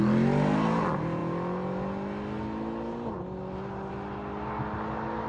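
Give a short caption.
Mercedes-Benz SLS AMG Black Series V8 accelerating hard at full throttle.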